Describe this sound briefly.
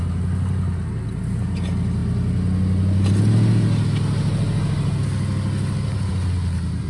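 2005 GMC Sierra 1500 pickup's engine pulling hard under load as the truck tows a loaded gooseneck trailer, driven through its front wheels only.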